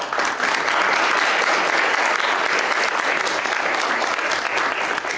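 Audience applauding, a dense steady clapping that builds at once and tapers off near the end.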